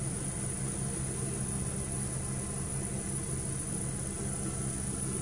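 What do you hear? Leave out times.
Westland Wasp helicopter's Rolls-Royce Nimbus turboshaft engine and rotors heard from inside the cockpit in flight: a steady low drone with a steady high whine above it.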